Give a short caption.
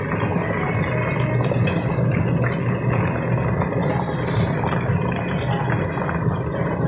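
Lidded pots of mushrooms boiling on a stove.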